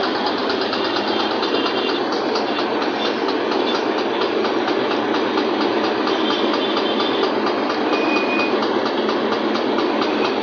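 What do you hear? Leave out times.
Metal lathe running, its chuck spinning a threaded shaft, with a steady mechanical clatter and a few brief, faint high whines.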